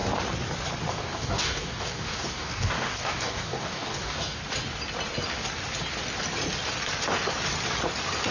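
Front of an advancing lava flow with glowing blocks breaking and tumbling: scattered, irregular sharp cracks and clinks over a faint steady hiss.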